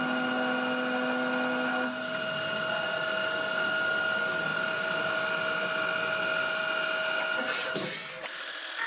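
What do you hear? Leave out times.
Screwdriver bit making machine running, with a steady motor whine and hiss.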